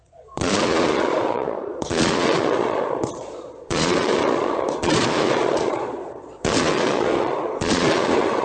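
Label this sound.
fireworks cake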